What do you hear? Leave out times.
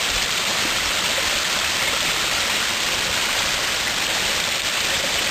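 Small waterfall splashing and trickling over rocks: a steady rushing hiss of falling water.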